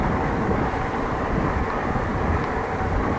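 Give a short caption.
Steady rumbling noise of a bicycle ride, with wind on the microphone and tyres running on the road, and a few faint ticks.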